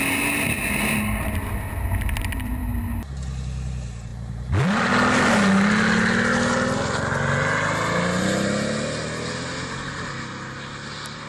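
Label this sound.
car engine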